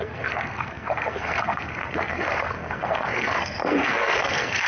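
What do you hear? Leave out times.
Water splashing and sloshing in the shallows as a hooked largemouth bass thrashes at the surface while it is being landed.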